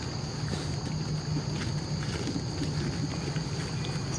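Steady high-pitched drone of a forest insect chorus (cicadas or crickets). Near the end, a short, loud, harsh high-pitched burst cuts in.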